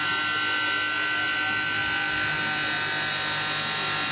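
Tormach PCNC 1100 CNC mill milling a round part under flood coolant: a steady spindle and cutter whine over a constant hiss of cutting and coolant spray.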